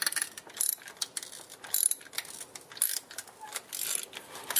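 Hand ratchet clicking in short runs about once a second as it is swung back and forth on a spark plug socket, loosening a spark plug from the VW 2.0L engine.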